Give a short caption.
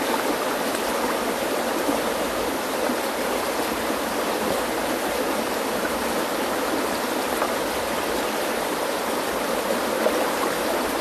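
Water flowing steadily.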